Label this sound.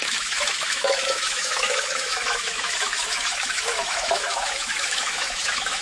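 stream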